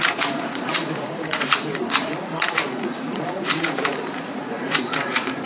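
Plastic Rubik's Cube layers being twisted by hand: about a dozen sharp clicks at an uneven pace, some coming in quick pairs.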